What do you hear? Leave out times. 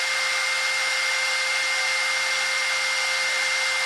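Makita cordless drill running at a steady speed while a scooter clutch bell is sanded to take out its score lines: a steady whine over a hiss of abrasion.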